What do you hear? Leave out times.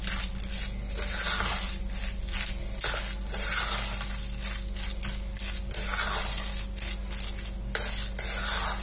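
A steel spoon stirs and mashes thick ground pea paste in a stainless steel bowl. It scrapes around the bowl and clinks against its sides in irregular sharp clicks.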